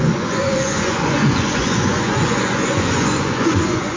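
Electric 1/10-scale 2WD RC buggies with 17.5-turn brushless motors racing on a carpet track: faint high motor whines rising and falling as the cars accelerate and slow, over a steady wash of running noise with scattered low knocks.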